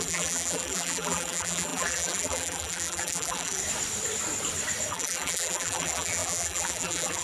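Wood cooking fire burning with soft crackling and a few sharp pops, about three and five seconds in, over a steady, high, pulsing tone.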